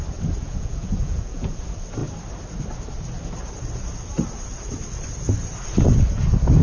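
A steady, high-pitched chorus of insects buzzing in the scrub, with irregular low thumps underneath. The sound cuts off abruptly near the end.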